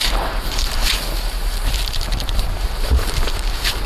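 A person climbing into an SUV's carpeted cargo area: clothing rustling and body shifting on the load floor, with a few short knocks and a dull thump about three seconds in, over a steady low hum.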